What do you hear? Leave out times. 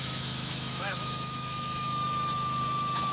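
Busy workshop background of indistinct voices over a steady low hum.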